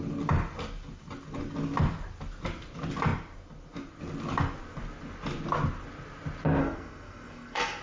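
A hard Parmesan wedge rubbed down the fine side of a metal box grater in slow strokes, about one a second. Each stroke is a short rasp with a knock of the grater's base on the cutting board. A sharper knock comes about two-thirds of the way in, and another near the end.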